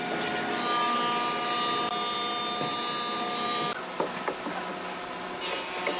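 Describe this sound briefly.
Woodworking machine cutting into hardwood: a mortising machine's vertical bit bores a slot into a thick slab.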